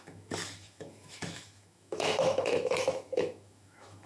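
Scattered taps and rustles of pill packaging being handled on a stone countertop, busiest about two to three and a half seconds in.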